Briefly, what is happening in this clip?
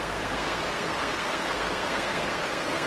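Steady summer rain falling on tree foliage: a dense, even hiss.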